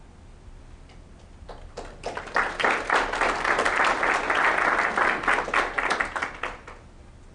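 Audience applause: a few scattered claps about one and a half seconds in, swelling into steady clapping that dies away about six and a half seconds in.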